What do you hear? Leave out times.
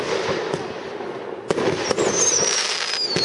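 Fireworks display: aerial shells bursting in a dense run of bangs and crackling.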